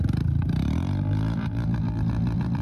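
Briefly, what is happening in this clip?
Royal Enfield Meteor 350's single-cylinder engine running loudly through an aftermarket free-flow 'Mini Punjab' silencer, its pitch rising and falling as it is revved.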